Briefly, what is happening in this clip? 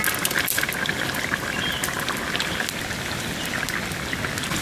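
Mutton curry cooking in a karai.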